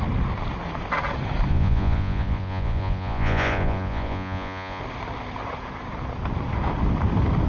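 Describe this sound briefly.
Wind buffeting the camera microphone, with skis sliding over packed snow, while riding a button lift uphill.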